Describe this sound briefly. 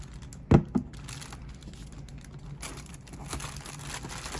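Plastic bubble mailer crinkling and rustling as it is handled and cut open with scissors.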